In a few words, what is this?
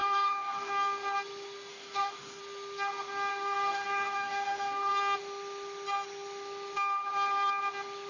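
CNC machine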